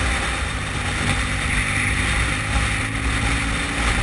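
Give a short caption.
Motorcycle riding at road speed, heard from a bike-mounted camera: wind rushing over the microphone with the engine running underneath.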